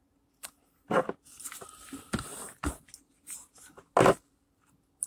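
A cardboard trading-card hobby box being moved and handled on a table: scattered rustling and light clicks, with one sharp knock about four seconds in.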